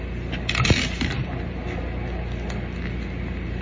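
Crinkling and rustling of a disposable baby diaper's plastic backing as it is handled, with a louder crackle about a second in, over a steady low hum.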